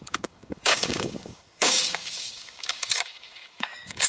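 Rifle shots from a scoped bolt-action rifle rested on a tripod: two loud cracks about a second apart, each trailing off, among shorter sharp clicks and knocks. A brief ringing tone comes near the end.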